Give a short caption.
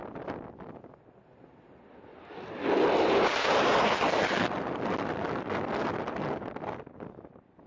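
Fighter jet engines running at takeoff power.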